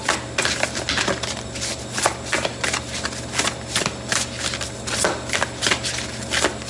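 A deck of Moonology oracle cards being shuffled by hand: irregular crisp card slaps and riffles, a few a second, with a couple of louder snaps in the second half.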